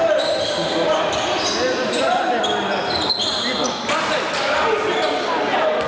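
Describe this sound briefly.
Basketball being dribbled and played on a hard gym floor, with shouting voices echoing in a large hall.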